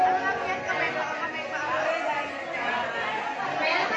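Chatter of many voices talking over one another in a room.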